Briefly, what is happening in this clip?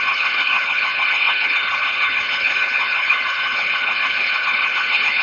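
Arrma Big Rock 3S RC truck's sensored brushless motor and drivetrain whining steadily as it drives over wet concrete.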